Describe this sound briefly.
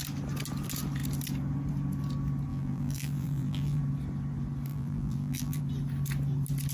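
Many small sharp clicks and scratches from red squirrels on a pine trunk, their claws on the bark and teeth on a nut, over a steady low hum.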